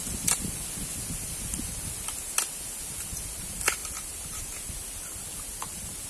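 Knife cutting and peeling the husk off a wild bamboo shoot: a few sharp cracks of the blade through the fibrous sheath, with papery rustling in between.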